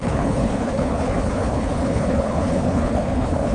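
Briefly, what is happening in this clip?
Steady rumbling drone of vehicle traffic.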